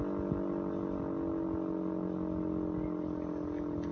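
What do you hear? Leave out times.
Outdoor warning siren winding down, one steady tone sliding slowly lower in pitch as it fades.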